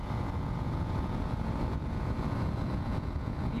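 Wind rushing and buffeting over a helmet-mounted camera while a Yamaha XT250's air-cooled single-cylinder engine runs steadily at cruising speed.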